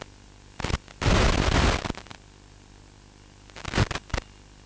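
Several sudden bursts of hiss-like radio static from an analog FPV video link breaking up, the longest lasting about three-quarters of a second, over a faint steady background hum.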